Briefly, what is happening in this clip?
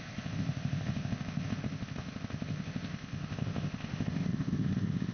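Ducati Hypermotard 821 Testastretta 11° L-twin through a REMUS HyperCone slip-on exhaust.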